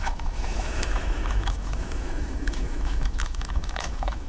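Handling noise from a handheld camera: scattered small clicks and crackles over a steady low rumble.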